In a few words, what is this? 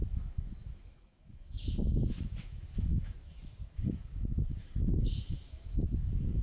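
wind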